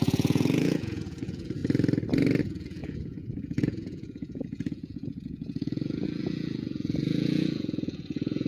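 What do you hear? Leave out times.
1980 Honda XR500R's single-cylinder four-stroke engine running as the dirt bike is ridden, revs rising and falling.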